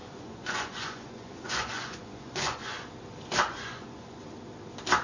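Kitchen knife chopping purple basil on a wooden cutting board: about six separate strokes of the blade on the board, unevenly spaced.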